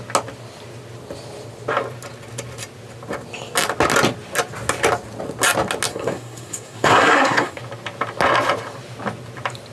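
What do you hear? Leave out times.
Handling noise of small hard parts: scattered clicks, taps and light rattles, with a few denser clattering spells, as a wheel is fitted to a landing-gear strut with a hex key and the gear legs are pushed into a 3D-printed plastic wing.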